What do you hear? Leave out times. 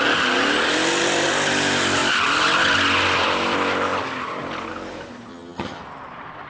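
Drift car engine revving up and down hard while the tyres squeal through slides.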